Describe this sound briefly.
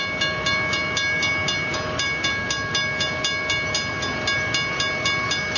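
Western-Cullen-Hayes first-generation crossing bell ringing with steady, regular strikes as an Amtrak Vermonter passenger train rolls through the crossing.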